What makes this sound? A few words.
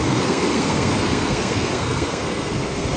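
ocean surf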